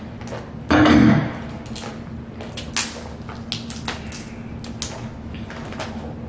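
Crab legs being snapped and their shells cracked by hand: a string of sharp, short cracks and clicks, with a louder, longer crackle about half a second in.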